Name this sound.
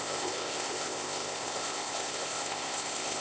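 sewing machine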